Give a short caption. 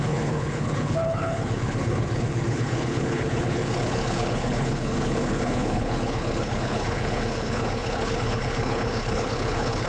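SM42 diesel locomotive departing with double-deck coaches.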